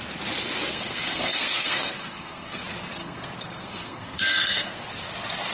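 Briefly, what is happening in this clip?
Metal parts of a portable disc golf basket clinking and rattling as they are handled.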